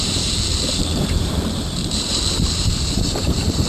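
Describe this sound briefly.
Trolling boat underway: the engine's low rumble under wind buffeting the microphone, with a steady high hiss over the wake.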